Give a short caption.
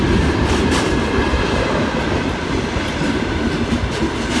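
Freight train's open gondola wagons rolling past at close range: steady rumble with repeated clickety-clack of wheels over rail joints.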